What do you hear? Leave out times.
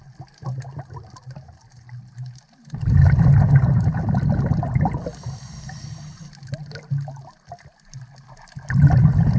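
Scuba diver breathing through a regulator underwater.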